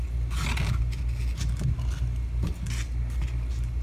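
A few short, soft scrapes and rustles of hands pulling monofilament fishing line through the wiring holes of a wooden Langstroth bee frame, over a steady low hum.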